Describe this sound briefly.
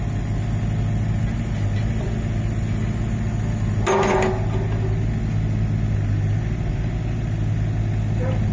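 Kubota KX61-3 mini excavator's three-cylinder diesel engine running steadily as the boom and bucket are worked.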